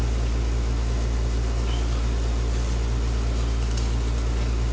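Steady low hum, the loudest thing throughout, under faint scrapes of a CRKT Chanceinhell machete blade shaving feather-stick curls off a wooden stick.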